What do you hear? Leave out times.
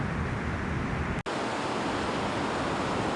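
Ocean surf breaking and washing as a steady roar.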